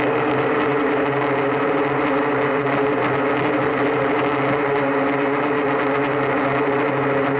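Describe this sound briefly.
Octocopter's eight electric motors and propellers running steadily in flight, heard close up from the craft itself: a loud, even hum made of several steady tones with a rushing buzz above.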